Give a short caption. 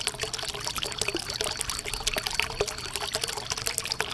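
Running water: a stream or small cascade flowing and splashing steadily over rocks.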